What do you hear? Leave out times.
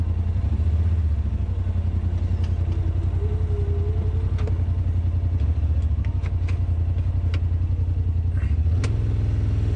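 Yamaha Wolverine RMAX 1000 side-by-side's parallel-twin engine running at low speed while crawling over rock, its pitch rising and falling a few times with the throttle. A few sharp knocks and clatter are heard along the way.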